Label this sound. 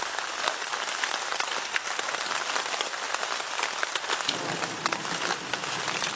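rain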